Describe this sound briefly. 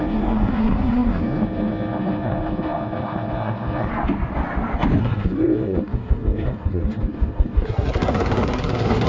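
A 16 bhp rental go-kart's engine running with rapid, even firing pulses, heard from the driver's seat.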